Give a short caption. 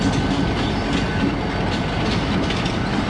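Freight train passing close: wheels clacking over rail joints, with a thin steady wheel squeal above the rumble.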